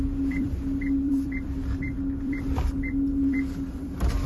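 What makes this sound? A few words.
parking sensor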